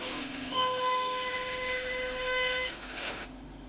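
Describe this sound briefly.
CNC router spindle whining steadily at a high pitch while an 8 mm two-flute end mill cuts an adaptive pocket in pine, with the rasp of chips being thrown.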